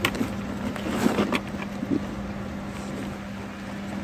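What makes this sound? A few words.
handling noise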